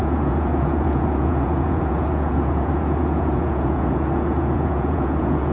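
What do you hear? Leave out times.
Steady cabin noise of a Boeing 737-900ER in cruise, heard inside the cabin: a constant rush of airflow over a low hum from its CFM56-7B engines, holding an even level throughout.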